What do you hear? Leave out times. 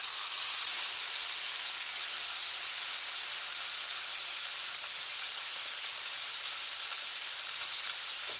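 Flour-coated chicken wings deep-frying in a pan of hot oil.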